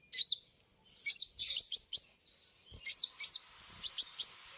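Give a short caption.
Van Hasselt's sunbird calling.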